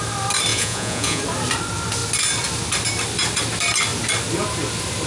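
Okonomiyaki and yakisoba noodles sizzling steadily on a hot steel teppan griddle, with a run of sharp metal scrapes and clacks from a flat metal spatula working against the plate.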